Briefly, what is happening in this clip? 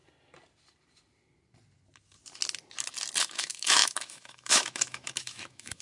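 Foil wrapper of a hockey card pack being torn open by hand.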